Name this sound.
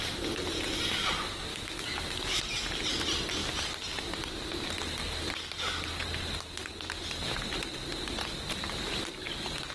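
leaves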